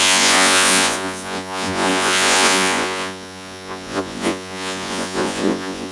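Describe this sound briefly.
Large cardboard box being handled and turned.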